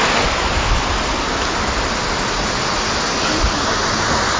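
Steady rushing wind noise buffeting the microphone, with uneven low rumbles and one brief low bump a little past halfway.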